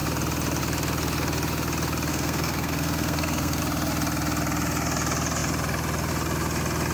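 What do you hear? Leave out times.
Engine of a small Quick rice combine harvester running steadily while it cuts rice.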